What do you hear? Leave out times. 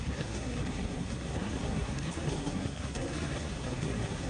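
Italika V200 motorcycle riding along, its engine running steadily under a heavy, even rush of wind on the microphone.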